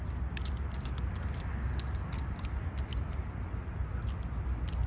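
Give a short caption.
Metal collar tag jingling in short, sharp clinks as a cat rolls and squirms on dry leaves and dirt, over a steady low rumble.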